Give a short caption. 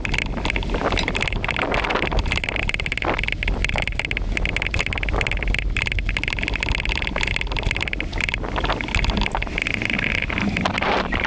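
A bicycle rattling over paving stones, its plastic front basket clattering, with wind on the microphone.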